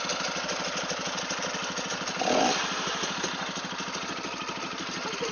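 Off-road motorcycle engine running at low revs with a steady, quick putter, and a brief louder burst about two seconds in.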